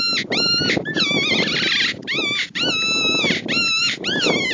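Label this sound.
predator call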